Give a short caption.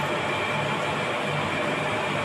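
Steady mechanical hum and hiss from a running machine.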